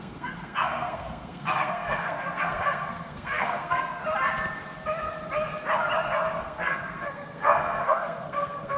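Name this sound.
beagle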